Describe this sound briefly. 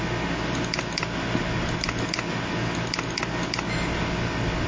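Computer mouse button clicking about a dozen times at uneven intervals, some clicks in quick pairs, over a steady low electrical hum.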